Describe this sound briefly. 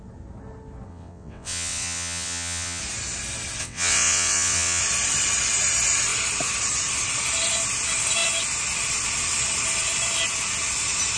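Corded dental handpiece running steadily and grinding.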